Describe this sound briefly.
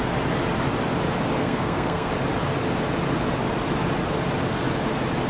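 Steady rushing noise of a gas-fired glory hole running, with a blowpipe held in its port to reheat the glass, over a low hum.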